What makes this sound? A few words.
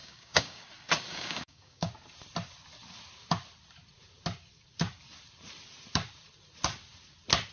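wood strikes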